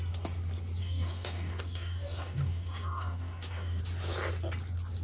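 Close-up eating sounds: a piece of bhatura soaked in mutton curry being pulled from the pot and crammed into the mouth, with a few sharp mouth clicks and smacks and a wet, squelchy bite about four and a half seconds in. A steady low hum runs underneath.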